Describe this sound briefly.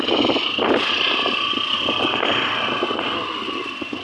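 Wind buffeting the microphone on a moving motorbike, with the engine and road noise running underneath.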